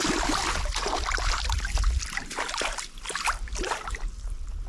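A largemouth bass dropped back into shallow lake water: one loud splash about a quarter second in, then several smaller irregular splashes and sloshing over the next few seconds as it kicks away.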